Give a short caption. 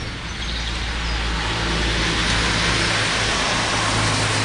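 Steady outdoor background noise, a hiss over a low hum.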